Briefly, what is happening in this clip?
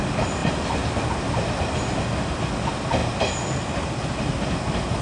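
JR 113 series electric train pulling away and receding, a steady, fairly faint rumble of wheels on rail with a few sharp clicks from the rail joints.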